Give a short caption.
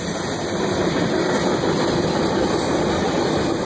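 Freight train of tank cars rolling past close by: steel wheels on the rails making a steady rolling noise.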